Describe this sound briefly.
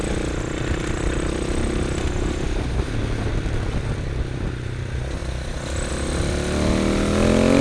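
Motorcycle engine heard from onboard while riding, under a constant rush of wind on the microphone.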